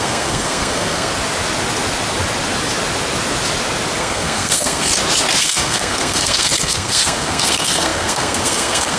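A faint steady hiss for about the first half. Then, from about halfway, irregular crisp rustles and crackles of sheets of cardstock and a paper template being picked up and handled.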